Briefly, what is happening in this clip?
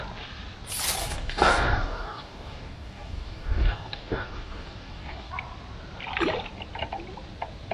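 Water splashing and sloshing in irregular bursts as a hooked carp is brought in and landed.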